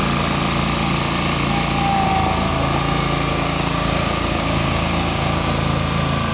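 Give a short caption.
John Deere 425 garden tractor's engine running steadily as the tractor reverses.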